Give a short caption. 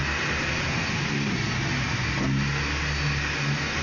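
Dyson Ball Animal 2 upright vacuum cleaner running on carpet, a steady motor whine with the brushroll spinning. Its low hum swells and fades as the machine is pushed back and forth.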